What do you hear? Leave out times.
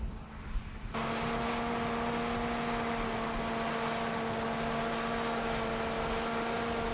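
Tractor pulling a large square baler through wheat straw.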